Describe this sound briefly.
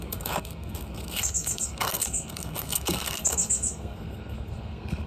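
A table knife scraping and spreading cream cheese over a well-toasted bagel, in irregular crisp scrapes and clicks as the blade drags over the crust and taps the plate.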